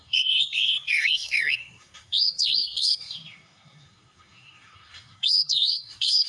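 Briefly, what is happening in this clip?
Oriental magpie-robin (kacer) singing.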